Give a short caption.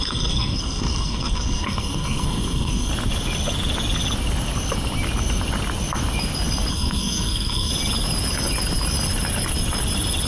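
Night insects, crickets, trilling in repeated pulsing bursts, played sped up with the trail-camera footage.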